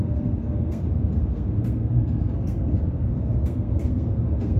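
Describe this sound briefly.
Bombardier Twindexx (SBB FV-Dosto) double-deck electric train running along the line: a steady low rumble of wheels on rail, with a few scattered sharp clicks.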